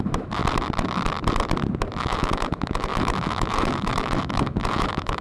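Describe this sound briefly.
A dense, continuous barrage of crackling and banging fireworks and pyrotechnic charges.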